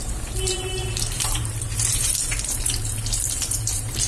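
Mirchi bajji, batter-coated green chillies, deep-frying in hot oil: a steady bubbling, crackling sizzle, over a low steady hum.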